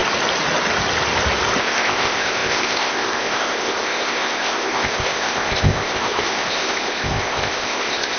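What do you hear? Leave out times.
Shallow rocky mountain stream running over stones.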